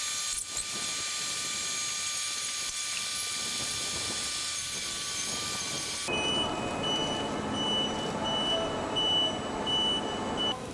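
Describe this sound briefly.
Aircraft assembly-hall machinery noise.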